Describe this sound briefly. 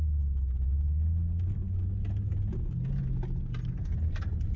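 Toyota Hilux's swapped-in Lexus 1UZ-FE V8 running as the truck pulls away and drives slowly, heard from inside the cab.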